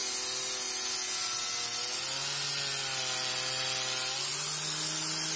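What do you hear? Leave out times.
Electric angle grinder fitted with a cloth buffing pad, running steadily while it buffs a chrome motorcycle muffler with metal polish.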